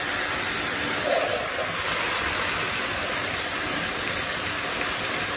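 Argentine red shrimp sizzling and simmering in a frying pan of sauce and chopped vegetables: a steady soft hiss, with a brief faint sound about a second in.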